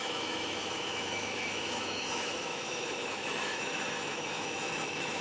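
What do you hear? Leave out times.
Table saw running with its blade tilted to 45 degrees.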